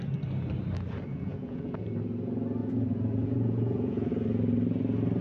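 A motor vehicle engine running close by in street traffic: a steady low drone that gets louder about two seconds in. A couple of light clicks come before it.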